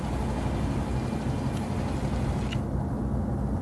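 Steady low drone of a boat engine running under way on the river, with a faint tick about three quarters of the way through.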